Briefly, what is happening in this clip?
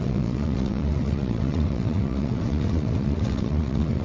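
Wind on the microphone and street noise.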